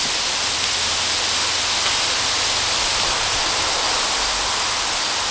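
Steady outdoor ambience: an even hiss with a low rumble underneath and no distinct events.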